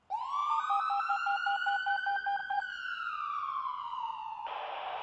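Police siren wailing: the tone rises sharply, holds, slowly falls and then rises again, with a rapid run of short beeps, about six a second, over the first few seconds. A short burst of hiss comes near the end.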